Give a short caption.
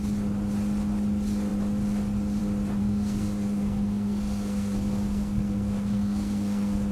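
A small skiff's outboard motor running at a steady speed, its note holding one low pitch, with wind on the microphone and water rushing past the hull.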